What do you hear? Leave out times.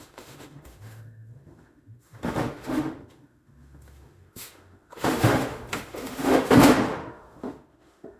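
Handling noise as an inner door panel and its plastic sheet are pulled off a truck door.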